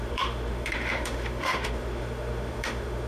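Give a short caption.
Condiment bottles and a table knife knocking and clicking against a wooden cutting board and a small plastic bowl while mayonnaise and ketchup are squeezed out and mixed for burger sauce.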